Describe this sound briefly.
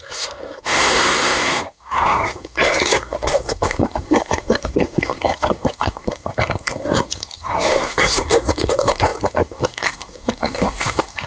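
Close-miked chewing and biting of a mouthful of spicy stir-fried chicken (dakgalbi) and udon noodles: a dense, irregular run of wet mouth clicks.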